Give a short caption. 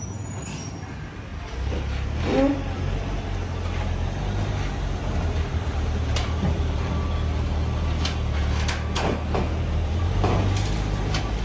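A heavy vehicle engine running steadily.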